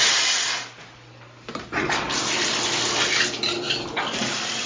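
Water running from a bathroom tap: a short gush, then a steady flow from just under two seconds in, over a faint low hum.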